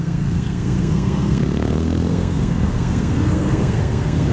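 Road traffic passing close by: motorcycle and car engines running in a steady low drone.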